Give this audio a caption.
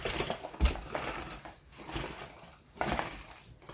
Sound effects > Objects / House appliances
OBJHsehld-Samsung Galaxy Smartphone, MCU Paint Roller Nicholas Judy TDC
A paint roller rolling.
foley, paint, paint-roller, Phone-recording, roll, roller